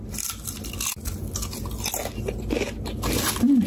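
Close-up biting and chewing of thin potato chips: a run of crisp, irregular crunches. Near the end a brief low hum is the loudest moment.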